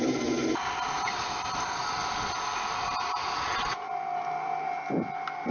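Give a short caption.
A bandsaw starts up and runs steadily.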